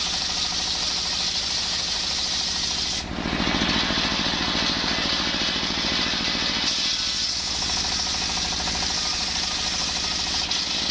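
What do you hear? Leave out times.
Engine-driven circular saw bench ripping coconut wood.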